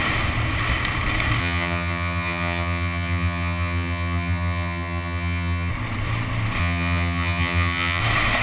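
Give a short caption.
Wind rushing over an action camera mounted on the outside of a Nissan 370Z driven hard on a wet track.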